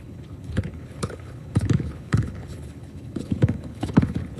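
Basketball bouncing on a hard outdoor court as a player dribbles, with sneaker footsteps; a run of sharp thuds at uneven spacing, roughly every half second.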